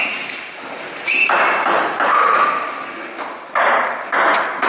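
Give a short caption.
Table tennis ball clicking off paddles and the table: a few separate hits.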